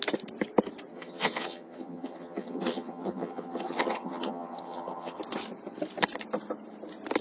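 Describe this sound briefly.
Hand-stitching leather with two needles: faint clicks and ticks of the needles working through the stitch holes. Several times the thread is drawn through with a longer rasping pull.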